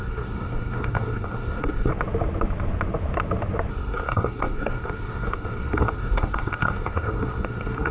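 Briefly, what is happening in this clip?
Raccoon dog rooting about for food in dry leaves and grass: irregular sharp crackles and crunches over a steady faint hiss.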